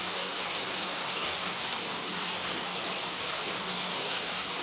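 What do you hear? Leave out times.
Steady rain falling without a break, with a constant low tone held underneath it: a frequency tone laid under the rain for headphone listening.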